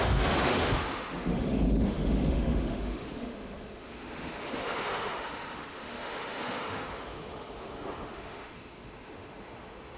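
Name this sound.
ambient noise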